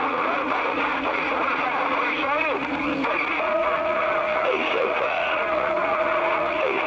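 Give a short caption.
CB base station radio receiving long-distance skip: several distant stations talk over one another, garbled under static, with steady heterodyne whistles from colliding carriers.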